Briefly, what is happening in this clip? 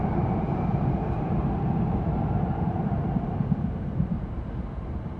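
Hankyu electric train pulling out of the station. Its motor whine rises in pitch as it accelerates over a steady rumble of wheels on rail.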